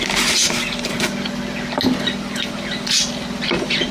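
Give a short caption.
A person eating with a metal spoon: scattered clicks and scrapes of the spoon against a plate and a plastic tub, with chewing, over a steady low hum.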